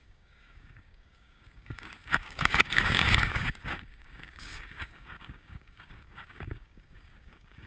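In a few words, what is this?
snowboard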